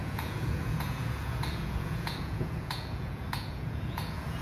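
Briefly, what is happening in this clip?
Distant metal hammering from an automobile workshop.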